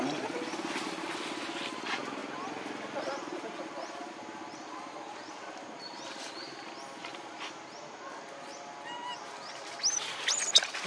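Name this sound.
leaf rustling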